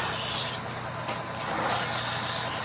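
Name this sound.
band sawmill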